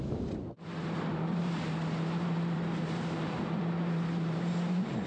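Wind buffeting the microphone over sea noise, then, after a sudden break about half a second in, a jet ski's engine running under way at a steady pitch with wind and rushing water. The engine pitch steps up slightly near the end.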